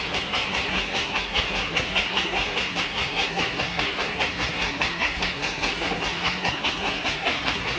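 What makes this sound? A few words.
sawmill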